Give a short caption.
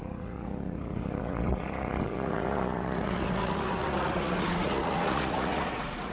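Bell 407 helicopter flying past: steady rotor and turbine tones swell into a loud wash of noise with the pitch sliding down as it goes by.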